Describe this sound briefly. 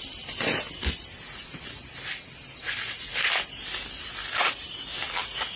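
Insects droning in one steady high-pitched band, with scattered sharp snaps and rustles throughout.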